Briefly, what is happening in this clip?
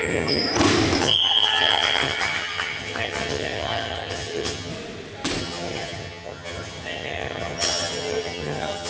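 Dodgeballs thrown, bouncing and smacking on a hardwood gym floor in an echoing hall, many scattered thuds, under players' voices and shouts. Several short high squeaks come through.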